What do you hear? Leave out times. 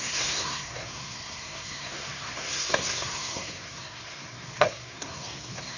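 Raw chicken pieces sizzling in hot oil and fried onions in a steel pot, the first searing (bhuna) of the just-added chicken, while a plastic spatula stirs them and scrapes and knocks against the pot.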